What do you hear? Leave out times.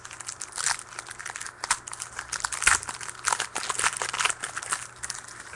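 Wrapper of a 2013 Bowman football card pack being torn open and crinkled by hand.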